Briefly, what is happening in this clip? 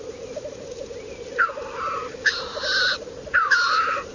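Black grouse lek: a steady bubbling chorus from the displaying cocks, cut through by about a dozen loud hissing 'tchu-whee' sneezes in irregular clusters.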